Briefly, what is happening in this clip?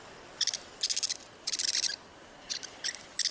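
Eastern screech owl giving a series of harsh, raspy screech calls. Short calls come first.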